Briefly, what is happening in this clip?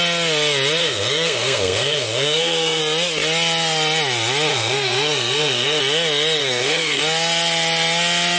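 Two-stroke Stihl chainsaw running at full throttle through a thick trembesi (rain tree) log, its engine pitch wavering as the chain bites into the wood.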